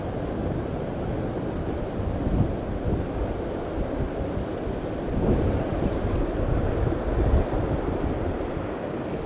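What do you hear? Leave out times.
Mountain river running steadily over rocks and rapids, with wind buffeting the microphone in low gusts. A few sharp clicks stand out.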